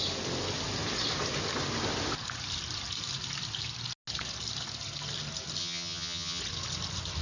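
Soft, steady hiss of light drizzle falling on foliage, with a brief dropout about halfway through.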